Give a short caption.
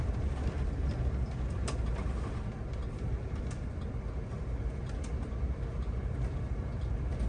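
Solaris Urbino 18 articulated city bus under way, heard from the driver's position: a steady low engine and road rumble, with occasional light clicks and rattles.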